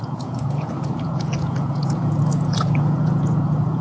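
Small dogs eating bits of chicken from a hand: faint wet chewing and licking with many small mouth clicks, over a steady low hum.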